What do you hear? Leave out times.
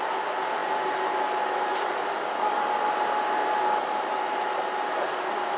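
Inside a city transit bus under way: steady engine and road noise with a steady high whine running through it, swelling a little in loudness now and then.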